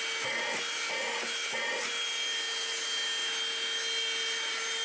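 RIKIN cordless handheld vacuum cleaner running at full speed: a steady high motor whine over the rush of sucked-in air, a little noisy, with a few brief rustles about a half and one and a half seconds in.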